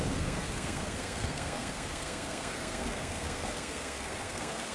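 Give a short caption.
Steady rainfall with rumbling thunder.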